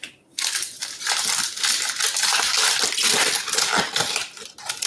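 Foil Bowman's Best baseball card pack being torn open and its wrapper crinkled by hand: a short crackle, then dense crinkling and tearing from about half a second in, stopping just before the end.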